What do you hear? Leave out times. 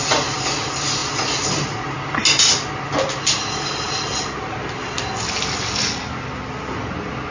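Wooden spatula stirring and scraping black peppercorns dry-roasting in a kadai, with scattered clicks and a few sharper knocks against the pan, over a steady low hum.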